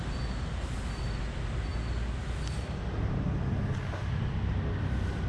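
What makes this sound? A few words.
road traffic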